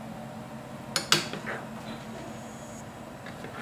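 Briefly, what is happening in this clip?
Metal spoon and fork clinking against a cooking pot at irregular intervals while tossing rice noodles and vegetables, over a steady low hum.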